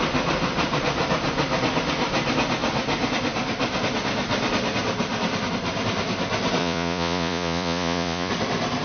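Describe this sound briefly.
Two Shay geared steam locomotives working past at close range: steady chuffing exhaust and the rumble and clatter of the engines and cars on the rails.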